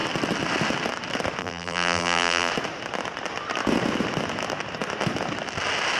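Fireworks going off: a dense crackling and popping that swells and fades, with a low boom about four seconds in.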